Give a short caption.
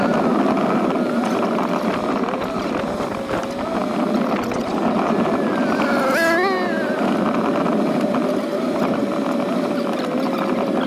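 Dirt bike engine running at a steady pitch, revving up and dropping back a few times, over a steady rushing noise.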